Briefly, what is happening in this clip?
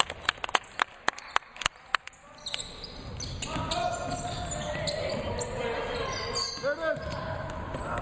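Basketball bouncing on a hardwood gym floor in runs of sharp knocks, echoing in the hall.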